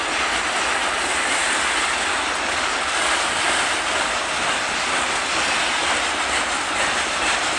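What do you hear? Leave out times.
Freight train hauled by an electric locomotive passing close by.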